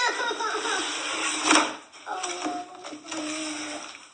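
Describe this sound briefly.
A woman talking.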